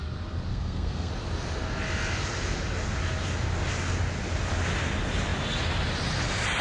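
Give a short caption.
Aircraft engine noise.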